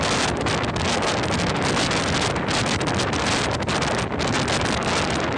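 Heavy wind rushing over the microphone of a motorcycle riding at highway speed, a loud steady roar that covers the engine and road noise.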